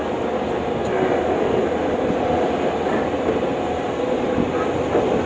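Hyundai 215LC crawler excavator's diesel engine and hydraulics running steadily as it digs into soil.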